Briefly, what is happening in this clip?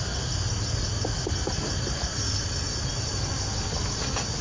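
Insects chirping in a steady, high, continuous trill.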